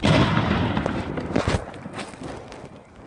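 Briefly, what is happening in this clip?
Fireworks going off.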